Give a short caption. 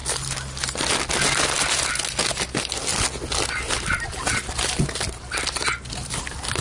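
White paper bag rustling and crinkling in the hands in a steady run of irregular crackles, as it is pulled over a branch and gathered at the neck to be tied.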